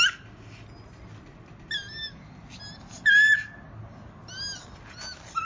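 A small pet, likely a guinea pig, gives a series of short, high-pitched squeaks in bursts, about seven in all; the longest and loudest comes about two and a half seconds in.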